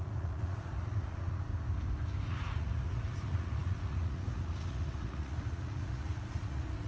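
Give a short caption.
Car running with a steady low rumble heard from inside the cabin.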